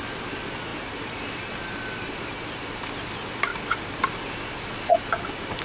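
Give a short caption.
Low background hiss.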